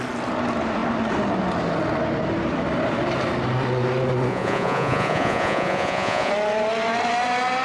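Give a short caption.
Vintage racing car engines running hard on a circuit, one car after another. The engine note climbs and drops repeatedly through gear changes and pass-bys.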